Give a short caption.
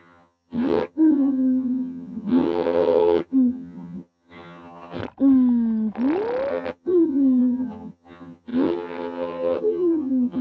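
A person making truck-engine noises with the voice while pushing a toy bulldozer: a string of drawn-out 'brrm' sounds that mostly sag in pitch, with short breaks between them.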